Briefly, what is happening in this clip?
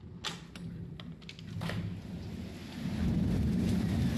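Heavy rain pouring down in a thunderstorm, with a deep rumble of thunder.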